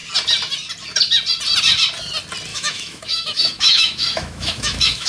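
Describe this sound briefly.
A group of zebra finches calling almost constantly while bathing, fluttering their wings and splashing in a small pet water fountain.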